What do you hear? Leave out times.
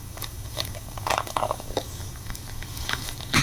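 Slime being squeezed and squished in the hands, giving small wet clicks and crackles.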